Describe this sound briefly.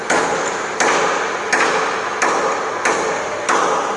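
Hammer striking metal.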